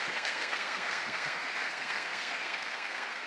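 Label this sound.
audience applause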